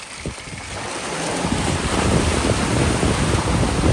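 Toyota Land Cruiser 300 driving off-road: a rough, uneven rush of tyre and wind noise that swells about a second in and then stays loud.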